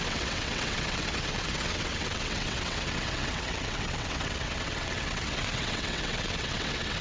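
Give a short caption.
Helicopter in flight heard from inside the cabin: steady, loud rotor and engine noise with a rapid low beating from the rotor blades under a constant rushing hiss.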